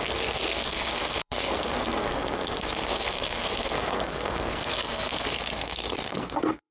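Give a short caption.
Rainfall pattering steadily with many separate drop ticks.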